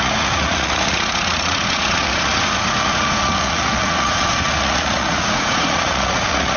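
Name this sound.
helicopter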